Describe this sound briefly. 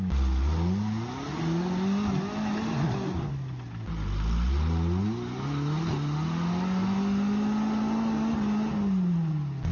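Suzuki Samurai's engine revving hard again and again.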